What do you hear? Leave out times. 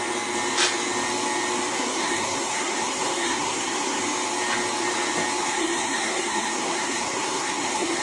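KitchenAid stand mixer running steadily at speed 3, driving its meat grinder attachment as raw meat is ground.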